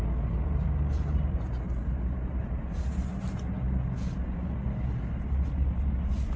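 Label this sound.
background rumble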